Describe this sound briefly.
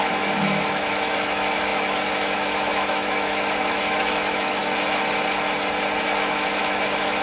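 Metal lathe running steadily at a slowed spindle speed while a 5.5 mm drill bit drills out the bore of a small stepper-motor pulley, giving a steady machine hum.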